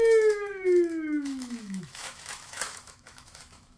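The tail of a long, drawn-out shout of "Mario!": the held note falls in pitch and dies away about two seconds in. Under it, trading cards are rustled and crinkled in the hands until just before the end.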